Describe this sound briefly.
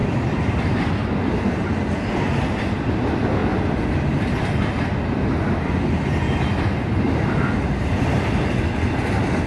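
Freight train cars rolling steadily past: a dense, even rumble of steel wheels on rail, with clickety-clack over the rail joints and faint wheel squeal.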